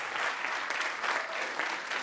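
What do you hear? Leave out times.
Theatre audience applauding steadily at a curtain call.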